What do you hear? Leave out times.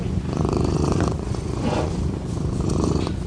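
Domestic cat purring steadily, a low rapid pulsing rumble.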